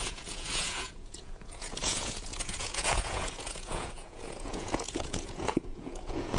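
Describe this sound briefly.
Close-miked bites of soft, powdery ice off a metal spoon: dense, continuous crunching with squeaky crumbling as the ice is bitten and chewed.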